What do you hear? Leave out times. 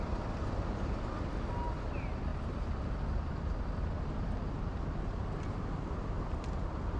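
Street ambience of road traffic: a steady rumble of passing vehicles.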